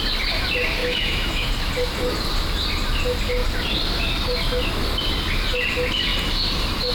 Bird calls, Morning in the mountains, Chicken sounds
Nantou County, Taiwan